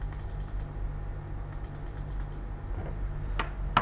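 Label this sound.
computer keyboard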